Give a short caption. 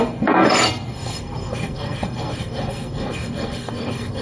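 Scraping, rustling and sharp knocks as an inflatable air-wedge shim is pushed into the seam of a fiberglass mold.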